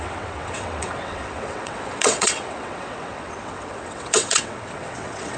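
Hand staple gun firing staples through half-inch wire hardware cloth into a 2x10 board: two sharp double snaps about two seconds apart.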